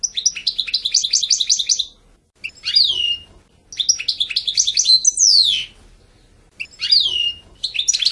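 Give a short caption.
European goldfinch singing: a run of short phrases of fast twittering trills and quick downward-slurred notes, each phrase broken off by a brief pause.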